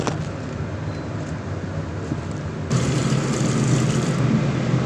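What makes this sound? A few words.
food bag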